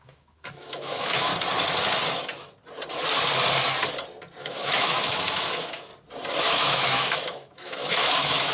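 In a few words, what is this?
knitting machine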